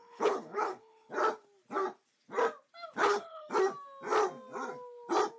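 Two hounds, one of them a basset hound, baying together. One barks over and over, about two barks a second, while the other holds long howls underneath, each a few seconds long and sliding slowly down in pitch.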